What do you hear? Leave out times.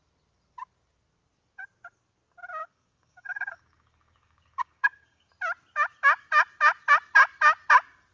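Turkey yelping.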